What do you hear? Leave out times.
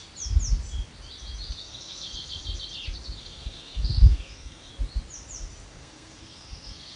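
Wild garden birds singing and chirping: a steady overlapping mix of short, high warbling phrases from several small birds.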